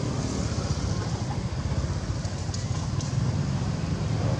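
Steady low rumble of outdoor background noise, with a few faint light ticks about halfway through.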